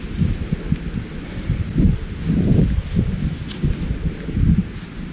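Gloved fingers rubbing and crumbling soil off a small silver coin dug from a pasture: an irregular soft rustling and scuffing over a faint steady outdoor hiss.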